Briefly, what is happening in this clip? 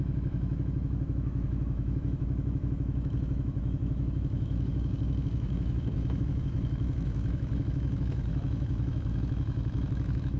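Can-Am Outlander XMR 1000 ATV's V-twin engine, fitted with a Big Gun aftermarket exhaust, running steadily at low throttle.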